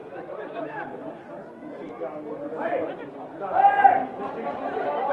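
Men's voices calling and shouting to one another during a football match, several overlapping, with one loud, drawn-out shout about three and a half seconds in.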